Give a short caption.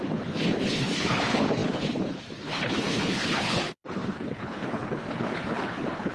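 Wind buffeting the microphone over water rushing along the hull of a sailboat under way, a steady noise that surges and eases.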